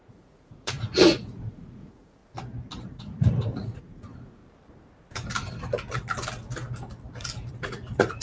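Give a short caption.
Typing on laptop keyboards.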